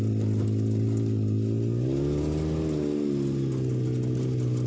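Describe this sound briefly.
Car engine droning, heard from inside the cabin.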